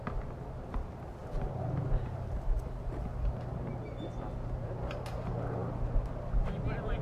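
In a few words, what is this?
basketball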